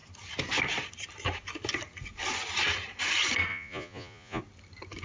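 A tabletop quoits set being unpacked: the cardboard box is slid open and the wooden board pieces and rope rings are pulled out onto a wooden table. The sound is irregular rubbing and scraping of cardboard and wood, with a few light knocks, busiest about halfway through.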